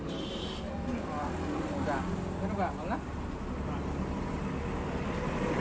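Street traffic noise with vehicles passing, getting a little louder toward the end, with faint voices in the background.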